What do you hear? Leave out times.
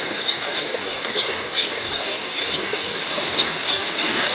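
Night chorus of frogs and insects in a rice paddy: a steady, high, finely pulsing trill. Over it the camera is handled against clothing.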